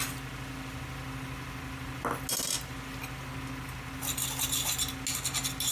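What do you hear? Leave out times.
A spoon scooping fertilizer granules and mixing them into dry potting soil in a plastic tub.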